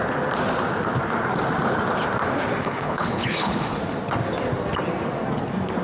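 Table tennis rally: the ball clicking sharply off the rackets and the table about once or twice a second at an uneven pace, over a steady murmur of a busy sports hall.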